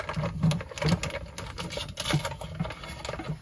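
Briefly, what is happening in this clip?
A plastic packet crinkling as dry soup ingredients are shaken out of it into a metal pot: a busy patter of small light clicks and rustles.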